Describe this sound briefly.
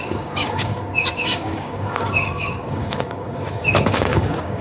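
Zebra finches chirping.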